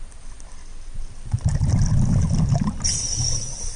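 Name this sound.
scuba regulator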